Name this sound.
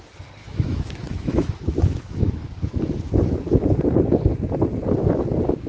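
microphone rustle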